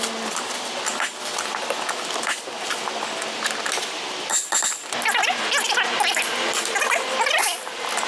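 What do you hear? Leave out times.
Metal hand tools clicking and clinking against the metal parts of a sterndrive's trim and steering housing during disassembly.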